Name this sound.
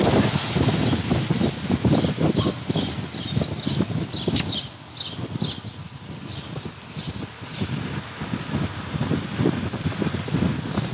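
wind noise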